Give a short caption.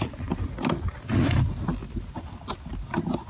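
Hand screwdriver working a screw into a car's under-dash speaker panel: scraping and rasping of metal on the screw head.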